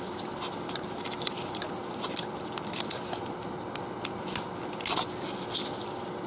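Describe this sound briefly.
Small plastic and metal model parts being handled and worked with a precision screwdriver: scattered light clicks, taps and scratches.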